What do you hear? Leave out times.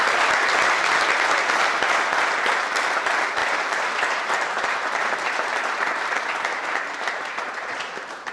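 Audience applauding.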